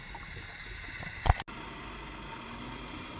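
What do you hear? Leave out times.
Muffled underwater ambience heard through a diving camera's housing: a steady hiss that shifts in level a few times, with a few sharp clicks.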